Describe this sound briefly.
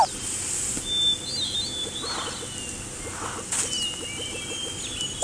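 Outdoor nature ambience with birds.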